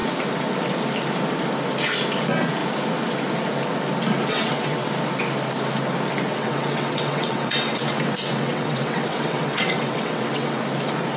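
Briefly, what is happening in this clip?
Metal spatula and knife clinking and knocking against a frying pan in scattered strikes.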